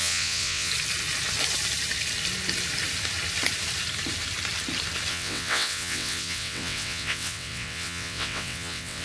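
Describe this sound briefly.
Pieces of catfish frying in hot oil in a wok: a loud, steady sizzle full of crackling pops. It flares up as the fish goes into the pan, with occasional taps of a wooden spatula.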